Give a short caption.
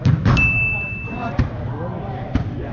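Soccer ball thuds.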